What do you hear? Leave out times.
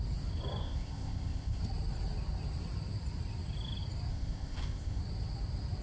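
Insects droning steadily on one high note.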